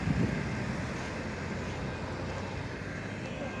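Steady road traffic noise, an even hiss that eases slightly over the few seconds.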